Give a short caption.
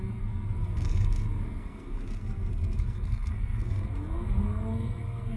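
Peugeot 208 GTi's 1.6-litre turbocharged four-cylinder, heard from inside the cabin at track pace with a steady low rumble.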